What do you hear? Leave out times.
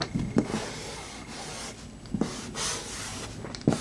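Joystick Tuff paint marker's tip rubbing across a whiteboard in a series of strokes of uneven length, with a few light knocks.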